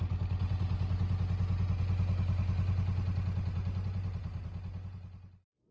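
Honda 400X's 399 cc parallel-twin engine idling with a steady, even pulse. It fades away about four and a half seconds in.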